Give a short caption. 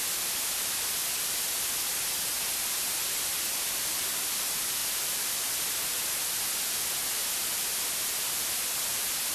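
Loud, steady hiss like static or white noise, unchanging throughout, heaviest in the high range.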